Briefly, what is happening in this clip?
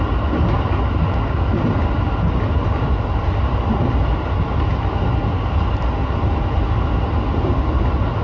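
Sotetsu 12000 series electric train running at speed, heard from inside behind the driver's cab: a steady rumble of wheels on rail under a few faint steady tones.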